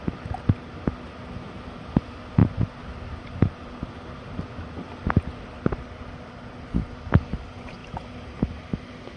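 Water slapping and knocking against the hull of a small boat in irregular strikes, about one or two a second, over a steady low hum.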